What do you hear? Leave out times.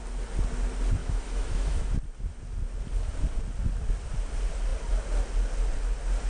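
Wind blowing over the microphone high above the open sea, a steady low rumble and rushing.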